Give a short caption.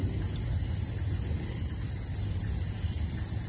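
Steady high-pitched chirring of crickets over a low rumble.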